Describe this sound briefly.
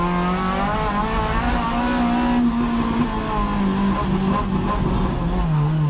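Renault Clio 172's 2.0-litre four-cylinder engine at full load, heard inside the stripped cabin. Its pitch rises and falls over and over as it accelerates along the straights and slows for the corners of a race track.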